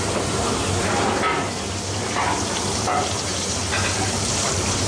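Butter sizzling steadily as it melts and foams in a black steel frying pan over a gas flame, with a few brief louder pops. The butter is at the foaming stage, not yet browned.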